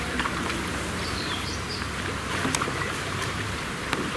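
Kayaks being paddled on a slow river: low, steady water noise with a few faint paddle drips and knocks.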